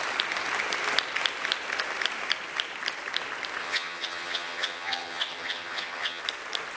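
Audience applauding, with a few sharp, evenly spaced claps close by standing out above the crowd, slowly dying down.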